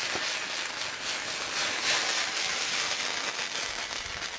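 A ripping-hot pan of shallots, butter and just-flambéed cognac sizzling over a fire: a steady hiss with faint crackles.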